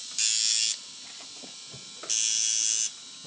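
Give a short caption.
Tattoo machine buzzing as the needle works into skin, running in bursts.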